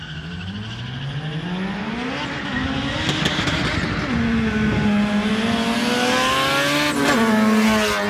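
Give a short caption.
Turbocharged Honda Civic engines accelerating hard through the gears, from an EM1 Civic Si and a GSR-engined EG Civic.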